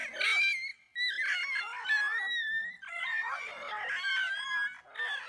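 Dogs fighting: loud, high, wavering yelps and cries in near-continuous bouts, with brief breaks about a second in and again near the end.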